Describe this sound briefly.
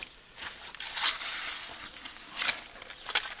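A shovel digging in waterlogged outhouse-pit muck.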